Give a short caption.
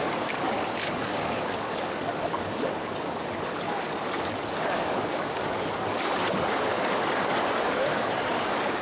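Water washing against the boulders of a rock jetty, a steady rushing hiss, with a few faint clicks.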